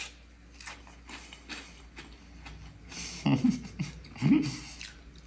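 Crunchy chewing of a mouthful of crisp tostada topped with shrimp salad, in many short crunches. Two short hummed "mmm" sounds of enjoyment, about three and a half seconds in, are the loudest part.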